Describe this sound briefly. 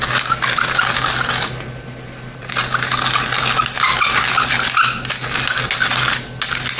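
Wooden pepper mill being twisted, its grinder giving off rapid gritty clicking in two bouts with a brief pause between.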